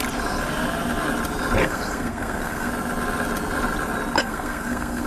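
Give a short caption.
A small electric motor running with a steady whine, with water running.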